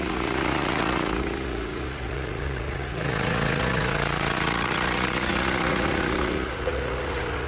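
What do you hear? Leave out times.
Honda NC750X parallel-twin engine and exhaust under way. The pitch climbs repeatedly under acceleration and drops back at each shift or roll-off, with wind rush swelling in the louder stretches.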